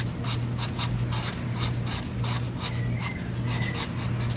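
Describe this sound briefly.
Sharpie felt-tip marker rubbing and scratching across sketchbook paper in many short strokes and a few longer sweeps, inking and filling in solid black areas, under a faint low steady hum.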